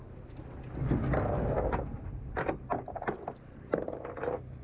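A fishing boat's engine hums low and steady, while gear knocks and clatters on deck several times.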